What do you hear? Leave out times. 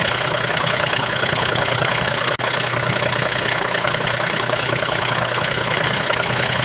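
John Deere 2032R compact tractor's diesel engine running steadily.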